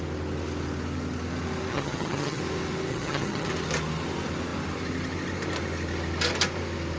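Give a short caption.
Caterpillar 312 hydraulic excavator's diesel engine running steadily as it digs, with a handful of sharp metallic clanks from the bucket and boom linkage.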